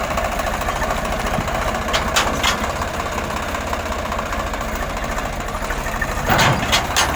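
Swaraj 855 FE tractor's three-cylinder diesel engine running steadily under load while pulling a tillage implement through the field. A few sharp clicks come about two and a half seconds in, and a short cluster of louder knocks near the end.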